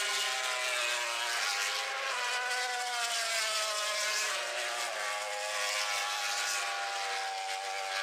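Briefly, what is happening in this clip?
Several MotoGP racing motorcycles' four-stroke engines revving hard as they pass on track, each note climbing through the gears and falling away, overlapping one another.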